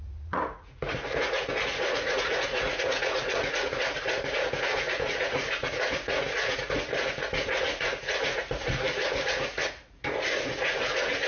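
A rounded-edged knife stirring crumbly dough in quick little circles in a plastic mixing bowl: a fast, continuous, rhythmic scraping and rattling, with a brief pause about nine and a half seconds in. A single sharp knock comes just before the stirring starts.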